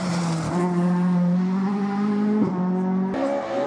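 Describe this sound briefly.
Rally cars driven flat out on a stage, several in turn: the engines rev high, drop and climb again through gear changes and braking for corners.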